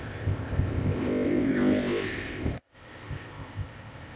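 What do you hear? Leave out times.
Large tour buses and other road traffic passing close by: engine and tyre noise that swells and fades as each vehicle goes past.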